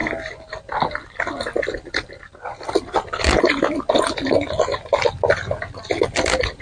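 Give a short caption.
Several puppies and a dog eating rice together out of one bowl: dense, irregular chewing and smacking, with a few louder sharp knocks.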